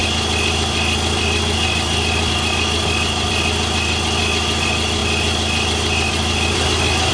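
Car engine idling steadily, a low even hum with no revving.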